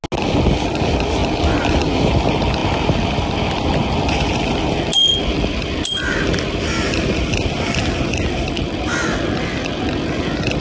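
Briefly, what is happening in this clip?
Wind rushing over the microphone with tyre rumble from a bicycle riding along a paved street.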